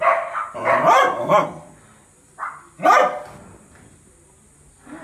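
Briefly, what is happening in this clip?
Dachshund barking in a run of about half a dozen separate barks.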